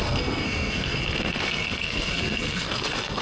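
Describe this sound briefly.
Mountain bike riding over a rough clay-and-rock forest trail: tyres rolling with constant rattling and clatter from the bike, many short knocks as it hits bumps, over a low rumble.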